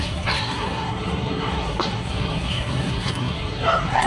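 A chicken clucking, its call plainest near the end, with a few sharp clicks like a wooden ladle knocking a metal pot.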